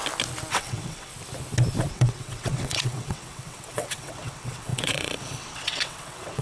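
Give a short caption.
A plastic two-liter soda bottle being set down and adjusted on top of a wooden post: a few light knocks and rustles.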